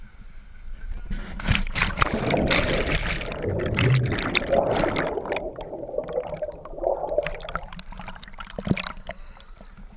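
A splash as it plunges into a fast-flowing river about one and a half seconds in, then muffled rushing and bubbling underwater. Near the end it breaks the surface, with water sloshing and dripping.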